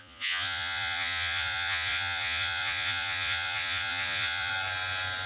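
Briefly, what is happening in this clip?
Cordless hair clipper.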